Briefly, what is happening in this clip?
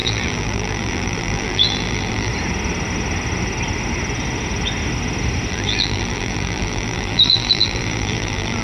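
Steady high-pitched insect chorus, like crickets.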